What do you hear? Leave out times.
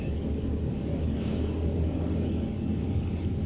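Inside a Siemens C651 metro train pulling away and accelerating.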